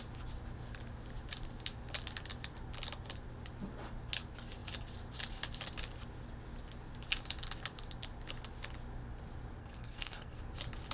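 Scissors snipping open plastic trading-card pack wrappers, with the wrappers crinkling and crackling in scattered short bursts. A steady low hum runs underneath.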